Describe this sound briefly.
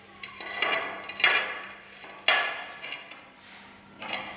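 Ceramic tile being tapped down into its bed of cement mortar.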